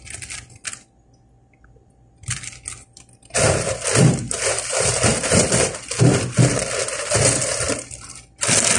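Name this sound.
plastic bag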